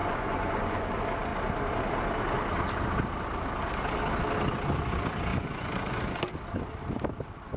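Vacuum truck running, a loud steady machine noise with a faint hum in it. The noise thins out and turns uneven in the last couple of seconds.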